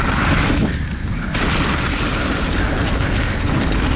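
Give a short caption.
Steady rush of wind buffeting an action camera's microphone during a fast mountain-bike descent, mixed with tyre noise on a wet dirt trail. The rush dips briefly a few times.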